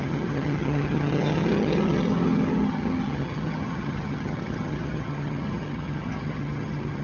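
Motor-vehicle engine noise in slow traffic, heard from inside a car: a steady low engine rumble, with a louder engine swell from about one to three seconds in that then settles back.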